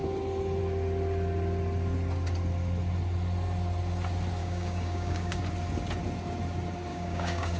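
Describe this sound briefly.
Garbage truck's diesel engine and hydraulics running at a steady drone while tree branches and wood crack and snap as they are crushed in the rear-loader hopper.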